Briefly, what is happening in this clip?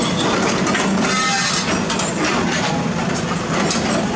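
Caterpillar 320D excavator's diesel engine running steadily as its steel bucket digs and scrapes through dirt and broken concrete. Repeated clinks and cracks of rubble and slab pieces knock against the bucket and each other.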